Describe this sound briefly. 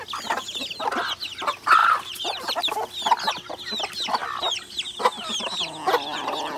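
A flock of native chickens feeding: hens clucking and chicks peeping, over many quick pecking taps on bare ground.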